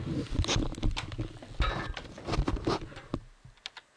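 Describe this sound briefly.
Computer keyboard typing.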